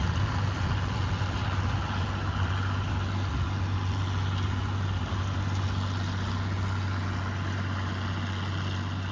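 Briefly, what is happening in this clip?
Massey Ferguson 1100 tractor's six-cylinder diesel engine running steadily under load while pulling a trailed mower through tall grass.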